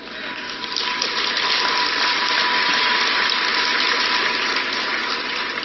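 Large audience applauding, a dense steady patter that swells in over about the first second and holds until the recitation begins.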